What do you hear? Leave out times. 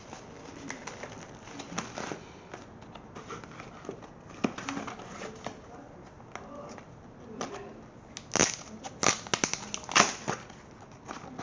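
A Yu-Gi-Oh structure deck's cardboard box and wrapping being torn open and handled.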